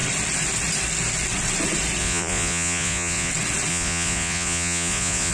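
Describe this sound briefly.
Marinated chicken pieces sizzling steadily in butter and oil in a frying pan over medium heat.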